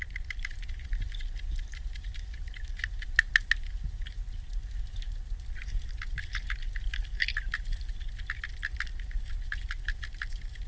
Meramec River, Ballwin, Missouri, USA - Meramec River Hydrophone
Hydrophone recording of Meramec River while floating in river
Saint Louis County, Missouri, United States, 22 August 2021